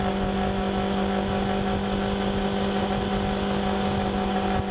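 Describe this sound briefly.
Yamaha XJ6F 600cc inline-four motorcycle engine running at a steady cruise, with wind rushing over the camera.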